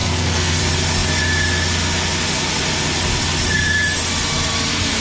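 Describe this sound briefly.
Sawmill log band saw running steadily as it rips a long teak log: a constant machine hum with the even hiss of the blade cutting through the wood.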